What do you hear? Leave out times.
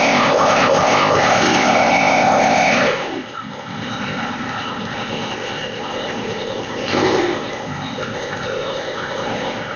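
Stihl two-stroke leaf blower running at high throttle just after a cold start in sub-zero cold, its pitch dipping a few times.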